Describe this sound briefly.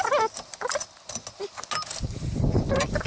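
Pieces of burning charcoal clinking and scraping as they are shifted in an irori hearth and heaped onto a Dutch oven's lid to cook from the top. There is an irregular run of sharp clinks.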